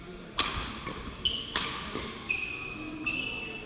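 Badminton racket striking the shuttlecock twice, the first hit about half a second in being the loudest, then three short high squeaks of court shoes on the sports-hall floor.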